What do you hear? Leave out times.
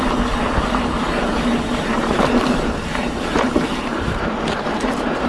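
Mountain bike rolling down a dry dirt jeep track.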